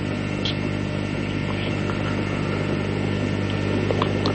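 Steady low electrical hum, with a few faint light clicks of folded foil models being handled.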